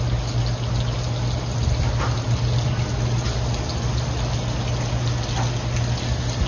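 Steady outdoor ambience: an even hiss over a constant low hum, with a couple of faint short chirps about two and five and a half seconds in.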